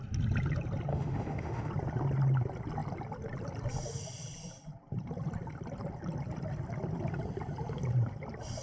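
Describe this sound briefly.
Scuba diver breathing through a regulator underwater.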